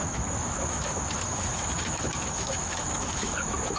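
Large dogs' claws clicking and paws shuffling irregularly on wooden deck boards, over a steady high chirr of insects.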